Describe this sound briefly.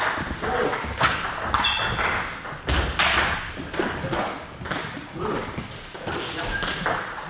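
Table tennis balls clicking against tables and bats, many irregular hits overlapping from several tables at once, with voices in the background.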